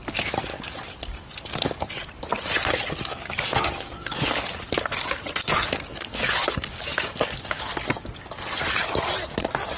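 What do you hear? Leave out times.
A bare hand mixing and squeezing chopped pig-head meat and bone in a dark sauce in a metal pot: irregular wet squelches, with clicks and knocks of the pieces against the pot.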